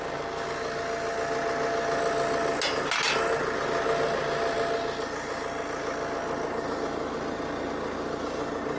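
New Holland T5.140 tractor's diesel engine idling steadily. About two and a half seconds in there are two sharp metallic clacks in quick succession from the front loader's quick-attach locking lever, which is being worked by hand to lock a bale spike onto the loader.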